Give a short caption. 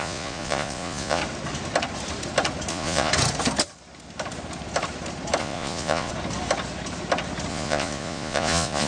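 Vintage horizontal stationary engine running unloaded.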